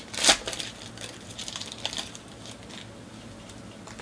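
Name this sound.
card pack wrapper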